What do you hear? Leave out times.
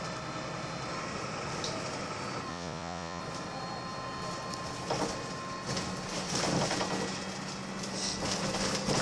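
Interior sound aboard a Volvo B6BLE single-deck bus under way: a steady engine and drivetrain hum with a faint whine.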